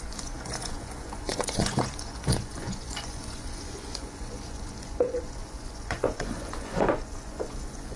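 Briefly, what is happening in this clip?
Close-miked crackling and crinkling of a plastic cola bottle full of frozen cola as it is handled and cut open with scissors.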